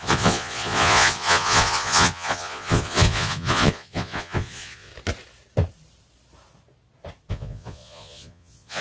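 Packaging being handled and torn, rustling and crinkling, with a sharp snap about three seconds in. After that come a few scattered light clicks, and rustling picks up again near the end.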